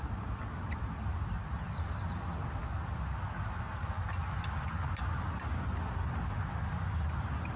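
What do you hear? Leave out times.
Scattered light clicks of a fork against a bowl and small eating noises, over a steady low background rumble.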